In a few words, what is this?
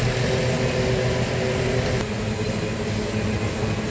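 kitchen fan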